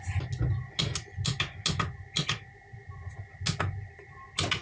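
Push buttons on an iMAX B6 LiPro balance charger clicking as they are pressed, about a dozen sharp, irregular clicks while a LiPo charge program is set up.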